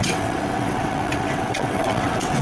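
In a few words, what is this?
screwdriver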